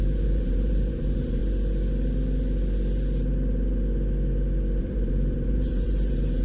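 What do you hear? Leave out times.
Air compressor running steadily with a low hum.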